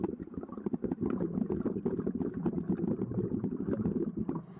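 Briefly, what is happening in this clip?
A scuba diver breathing underwater.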